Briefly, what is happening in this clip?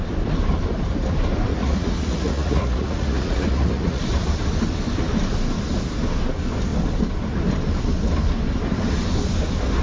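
Heritage electric tram running along the line, heard from on board: a steady loud noise of wheels on the rails.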